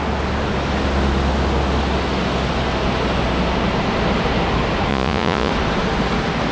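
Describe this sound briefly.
Steady wind and surf noise, with wind rumbling on the action-camera microphone.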